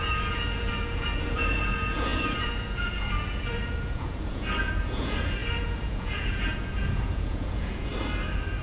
berlin, urban hospital - sleepless night
urban hospital, sleepless night, sound of a tiny radio, room neighbour's breath.
Berlin, Germany